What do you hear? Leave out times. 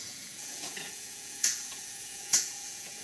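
Double-acting model steam boiler feed pump running on live steam.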